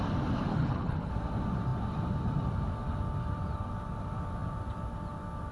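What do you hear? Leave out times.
Jet aircraft flying past.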